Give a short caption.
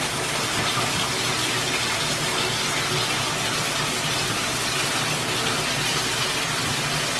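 Shower running behind a closed curtain: a steady hiss of water spray.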